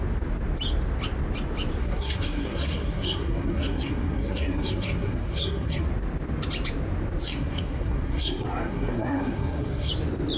Multi-layered noise: birds, dogs, tramway, heavy (distant) construction work, neighbour machine, passing plane
Plusieurs couches de bruit: oiseaux, chiens, tramway, bruit de travaux (puissant mais lointain), bruit de machine du voisinage, passage d’un avion